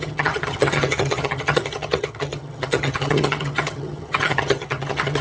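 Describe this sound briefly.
Continuous touch-typing on an Ajazz AK510 mechanical keyboard with Ajazz's own tactile brown-type switches.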